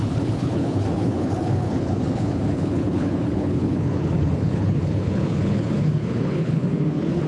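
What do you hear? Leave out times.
A field of dirt-track modified race cars with V8 engines, running together on a dirt oval. It is a loud, steady blend of many engines whose pitch rises and falls as cars throttle up and lift.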